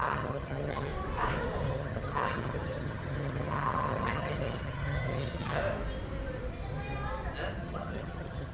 Las Palmas, Gran Canaria, evening